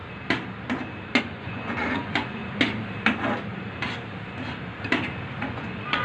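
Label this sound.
spoon in pan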